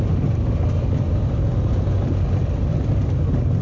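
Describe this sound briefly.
Off-road vehicle's engine running steadily under way on a trail, with wind buffeting the microphone.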